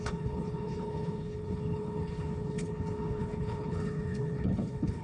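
Airbus A319 cabin at the gate: a steady hum of cabin air with a constant tone, two short knocks a little after four and a half seconds, then a single cabin chime near the end that rings and fades.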